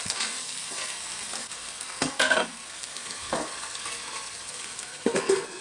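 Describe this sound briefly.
Onions sizzling in hot oil in a steel wok, with a metal spatula scraping and knocking against the pan as it stirs.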